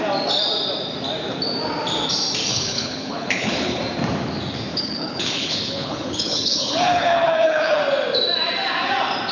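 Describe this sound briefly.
Basketball game in a large echoing gym: the ball bouncing on the hardwood court, footsteps and short sharp knocks, and players calling and shouting indistinctly throughout.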